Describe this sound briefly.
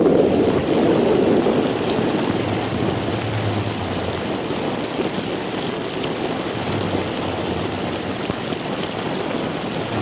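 Storm wind rising and falling in gusts.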